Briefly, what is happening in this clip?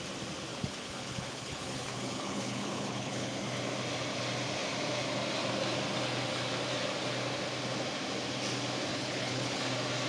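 Single-disc rotary floor polisher running steadily, its motor humming as the pad turns on the floor.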